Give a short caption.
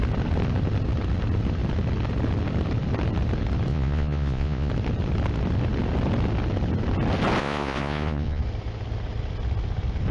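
Biplane engine and propeller slipstream in an open cockpit, with loud wind blasting the microphone.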